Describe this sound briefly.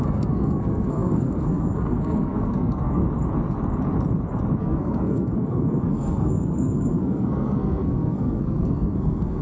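Steady rumble of bicycle tyres rolling over a rough paved park road, mixed with wind noise on the handlebar-mounted microphone.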